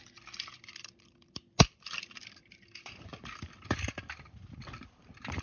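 Small screwdriver turning the battery-cover screw on a plastic toy train engine: light clicks and scrapes, with one sharp click about two seconds in. A faint steady hum stops about three seconds in, after which the toy is handled and carried with rustling and plastic clatter.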